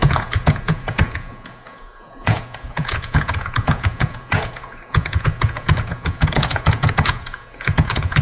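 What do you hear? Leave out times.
Computer keyboard typing in quick bursts of keystrokes with short pauses between, and a few louder single key strikes.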